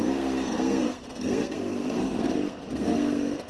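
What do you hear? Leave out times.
KTM enduro dirt bike engine revving hard and constantly changing pitch as it is ridden over rough trail.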